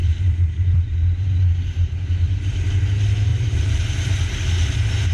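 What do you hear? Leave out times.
VW Polo G40's supercharged 1.3-litre four-cylinder engine running under load as the car drives.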